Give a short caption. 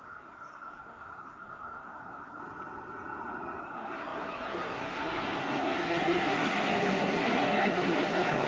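Indian Railways locomotive approaching and passing, its rail noise rising to a loud rush.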